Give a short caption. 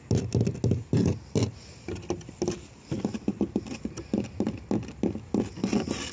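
Fingers tapping on the painted wooden planks of a garden shed.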